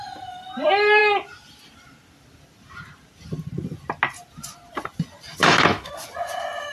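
Wood knocking and clattering as a cut round wooden disc is worked free of a board and handled, ending in one loud knock just before the end as it is laid down on the plank. About half a second in, an animal gives one short, pitched call.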